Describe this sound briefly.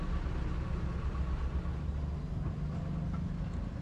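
A vehicle engine running with a low, steady rumble.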